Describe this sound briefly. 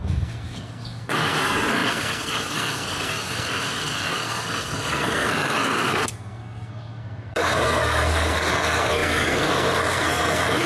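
Brazing torch flame hissing steadily as a copper refrigerant line is brazed.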